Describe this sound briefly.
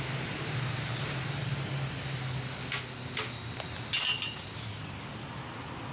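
Steady low outdoor hum, like distant traffic.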